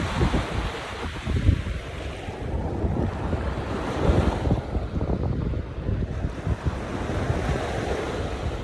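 Small waves breaking and washing up a sandy beach, the surf swelling and fading every few seconds, with wind buffeting the microphone.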